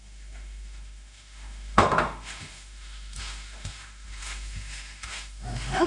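A spatula stirring and scraping chicken, peppers and scallions around a stainless steel skillet over the heat, the food sizzling. A sharp clank about one and a half seconds in starts the stirring, and scraping strokes go on after it.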